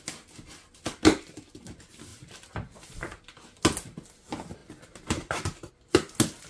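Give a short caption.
A knife cutting through packing tape on a cardboard box, with irregular scrapes, taps and rustles of cardboard as the flaps are pulled open.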